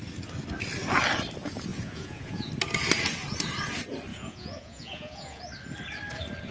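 Small birds chirping in the background, with a few scrapes and knocks of a metal spatula and ladle against a steel kadai of curry.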